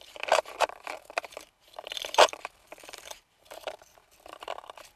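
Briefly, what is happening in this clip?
Paintbrush bristles scratching over a sandblasted metal axle tube as primer is brushed on, in short irregular strokes with a few sharper clicks.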